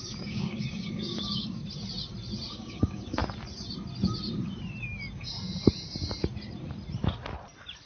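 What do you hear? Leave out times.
Outdoor ambience: birds chirping over a steady high-pitched drone, with a few sharp knocks and rustles scattered through it.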